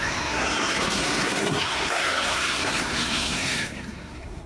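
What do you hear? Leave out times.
Traxxas X-Maxx 8S electric RC monster truck's brushless motor whining under throttle, its pitch sliding down and later climbing again as it speeds up, over the rush of its tyres on dirt and snow.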